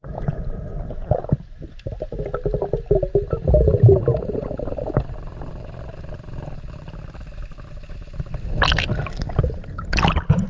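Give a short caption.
Water sloshing and gurgling around a camera at and just below the sea surface, muffled and low.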